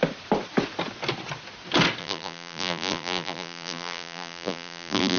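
A string of short knocks and taps a few tenths of a second apart, like footsteps on a hard floor, with one louder thump about two seconds in. Near the end it turns into a dense clatter of rapid knocks.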